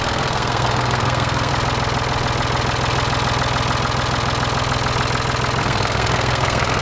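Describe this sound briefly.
Ford farm tractor's engine idling steadily.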